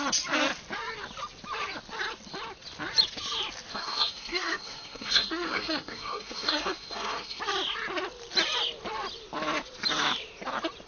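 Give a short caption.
A flock of ducklings peeping while they and adult ducks peck seed off the ground, with many quick clicks of bills throughout.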